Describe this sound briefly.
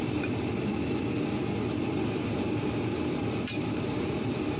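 Chicken pieces sizzling in oil in a pan while a steel spoon presses and breaks them apart.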